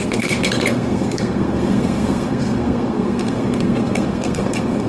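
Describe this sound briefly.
Light clinks and clicks in short clusters, spaced irregularly, over a steady low hum.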